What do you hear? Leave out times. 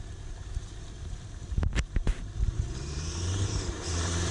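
Mitsubishi L200 pickup driving through deep mud.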